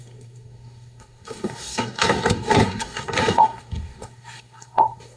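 Knocking and rustling at a car's rear door as its trim panel is handled, for about two seconds. A single sharp knock follows about four and a half seconds in.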